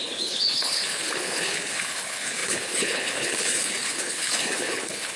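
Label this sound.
footsteps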